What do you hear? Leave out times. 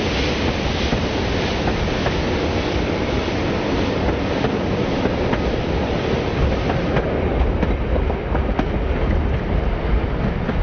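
Narrow-gauge steam train (locomotive BLJ 5 Thor) passing slowly.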